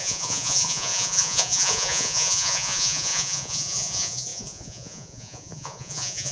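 Kitchen tap running into an aluminium pot as raw beef is washed by hand, the water splashing in the pot. The splashing grows quieter about two-thirds of the way through.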